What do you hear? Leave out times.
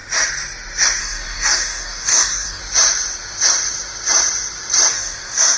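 Model steam locomotive's DCC sound decoder playing steam exhaust chuffs through its small onboard speaker, with the engine turning on a roller test stand.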